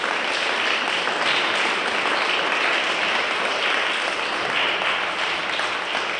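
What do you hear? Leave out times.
Audience applauding.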